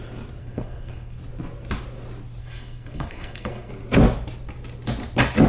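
Packing tape on a cardboard box being slit with a small plastic cutting tool: faint scraping along the seam, then a loud crackle of tape and cardboard about four seconds in and a few sharp clicks near the end.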